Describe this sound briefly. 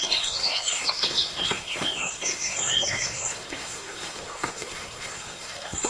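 Small birds chirping and singing in short, high, repeated phrases. Under them are the rustle and soft clicks of sliced vegetables being tipped into a bowl and mixed by hand.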